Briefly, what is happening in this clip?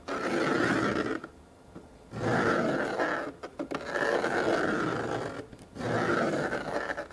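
Rollerball pen scraping along the edge of Märklin C-track and over an XPS polystyrene foam strip as the track outline is traced.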